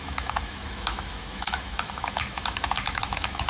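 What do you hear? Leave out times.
Fast touch-typing on split mechanical keyboards: a rapid, unbroken clatter of keystrokes.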